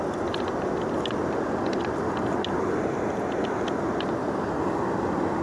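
Steady rush of river water pouring through rapids, with a few faint light clicks scattered over it.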